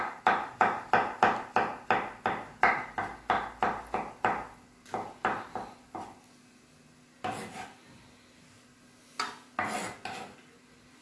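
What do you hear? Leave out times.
Chef's knife chopping cauliflower on a wooden cutting board.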